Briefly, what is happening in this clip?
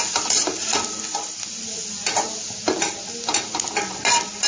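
A steel ladle repeatedly scraping and clinking against a stainless steel kadai as fried onions are scooped out, over the hiss of hot butter sizzling in the pan.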